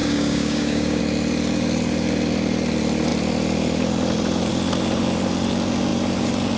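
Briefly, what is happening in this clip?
ATV engine running at a steady speed while being ridden, heard close up from on the machine itself.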